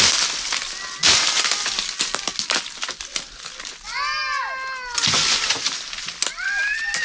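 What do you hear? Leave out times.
Oak branches and leaves rustling and snapping in repeated bursts as a man climbs and shakes the tree to bring down acorns.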